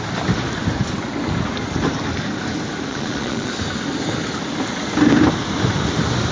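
Wind rushing over the microphone on top of the wash of sea swell breaking on rocks and slapping around a small boat, with a brief louder burst about five seconds in.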